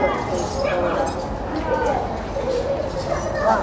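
Indistinct voices of other people in a crowded store, some rising and falling in pitch.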